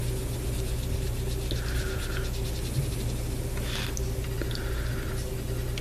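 A few faint strokes of a small paintbrush across leather, laying on potassium permanganate stain, over a steady low hum.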